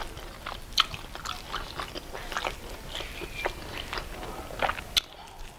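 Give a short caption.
Close-miked mukbang eating sounds: mouth chewing with irregular wet clicks and smacks, mixed with fingers squishing rice into gravy.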